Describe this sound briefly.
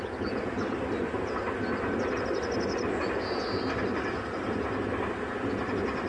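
Distant passenger train running across a stone viaduct: a steady rumble of wheels on rails.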